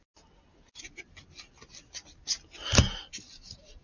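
Baseball trading cards being handled and flipped through: a run of light paper clicks and rustles, with one louder knock about three seconds in.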